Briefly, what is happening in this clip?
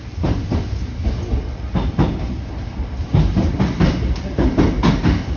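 Hankyu Kobe Line train heard from inside the car as it pulls out of a station and gathers speed: a low running rumble with wheel clacks over the rail joints, coming quicker and louder as it speeds up.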